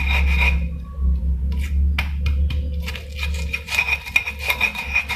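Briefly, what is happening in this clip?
Stone pestle grinding and crushing dried red chilies, garlic and spices in a stone mortar (cobek and ulekan): quick, repeated scraping and grinding strokes of stone on stone.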